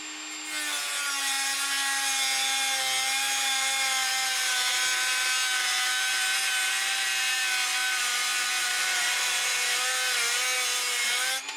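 Handheld rotary tool with a small abrasive cut-off disc, first running free with a steady high whine, then grinding through a steel M5 bolt held in a vise from about half a second in: a loud, harsh cutting noise for some ten seconds as the bolt is shortened. Near the end the disc comes free, the plain whine returns, and the motor winds down and stops.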